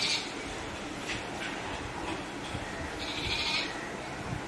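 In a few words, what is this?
goat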